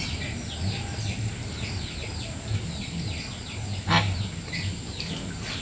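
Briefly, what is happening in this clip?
Domestic geese dabbling with their bills in a muddy puddle: a steady patter of soft clicks and splashes.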